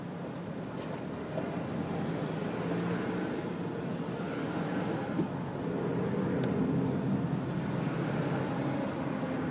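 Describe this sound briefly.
Engine and road noise of a car being driven through city traffic, heard from on board.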